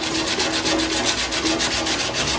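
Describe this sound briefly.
Coarse 60-grit sandpaper rubbed by hand in quick, rapid back-and-forth strokes along the edge of a steel car door, grinding off body filler and glue until bare metal shows through.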